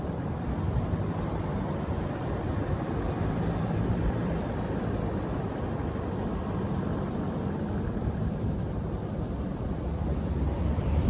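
Pickup truck driving along beach sand: a steady rumble of engine and tyres mixed with wind rushing over a microphone held outside the moving vehicle, a little louder near the end.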